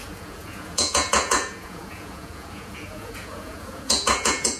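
A metal spoon clinking against a stainless steel stand-mixer bowl, as butter is knocked off it into the dough. There are two quick runs of about five ringing taps, one about a second in and one near the end.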